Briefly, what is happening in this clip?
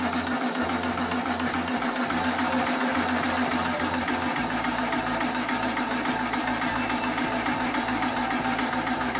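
Homemade high-pressure PCP air compressor running, its crank and connecting rod driving the twin pistons back and forth. It makes a steady mechanical hum with a fast, even pulse from the piston strokes.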